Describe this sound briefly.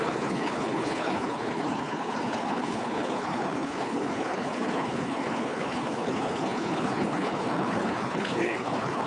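Classic car being driven, heard from inside the cabin.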